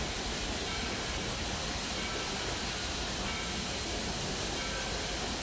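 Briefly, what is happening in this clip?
Loud, steady rushing noise of steam locomotive Southern Railway 2-8-0 #630 running under way, heard from inside its cab.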